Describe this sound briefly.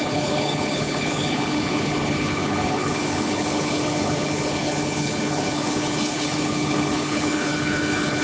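HOMAG Optimat BMG 511 5-axis CNC machining centre running: a loud, steady machine drone with several whining tones.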